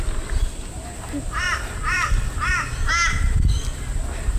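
A crow cawing: one call, then a run of four calls about half a second apart. Low thumps of footsteps walking on a path sound underneath.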